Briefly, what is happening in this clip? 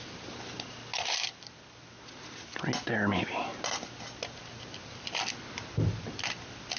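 Loose metal screws and bolts clinking in a small metal tin as needle-nose pliers rake and pick through them, in scattered sharp clicks and short rattles.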